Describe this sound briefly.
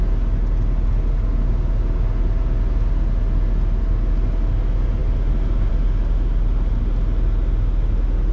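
Helicopter running in flight, heard from on board: a loud, steady drone heaviest in the low end.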